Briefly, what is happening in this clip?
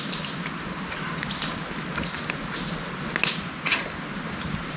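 Small birds calling: runs of short, high chirps, each sliding down in pitch, repeated many times. A sharp click.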